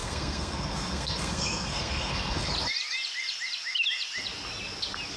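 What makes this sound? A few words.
birds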